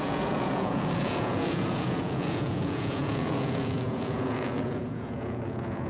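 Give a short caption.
Fighter jet's engine roar heard from the ground, a loud steady rushing noise, as the jet climbs steeply while dispensing flares.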